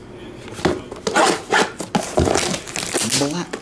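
A cardboard trading-card blaster box being cut and torn open: a knock about a second in, then a quick run of sharp scraping and tearing strokes, followed by lighter rustling of the cardboard.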